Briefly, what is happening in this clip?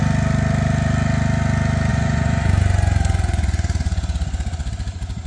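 Garden tractor engine running hard at high revs.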